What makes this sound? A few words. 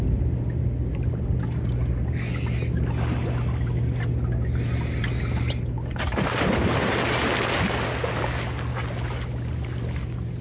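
diver splash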